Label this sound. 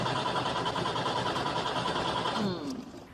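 car starter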